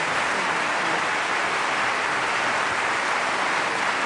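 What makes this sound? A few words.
audience applause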